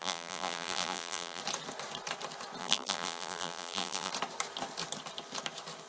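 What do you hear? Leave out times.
Sticky chili-honey sauce crackling in a hot frying pan around coated fried chicken: a faint, irregular run of tiny pops and clicks as the sauce bubbles.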